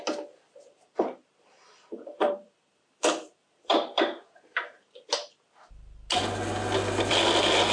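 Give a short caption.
Metal clicks and knocks as a power-tool armature is fitted and clamped in a lathe chuck.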